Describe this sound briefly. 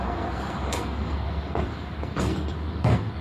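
Basketball bouncing on a concrete driveway and striking the hoop.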